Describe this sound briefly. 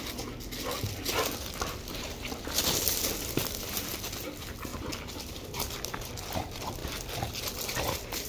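Two dogs, a Belgian Malinois and a mixed-breed, play-fighting: irregular scuffling and crunching of paws on gravel, with a few brief vocal sounds from the dogs.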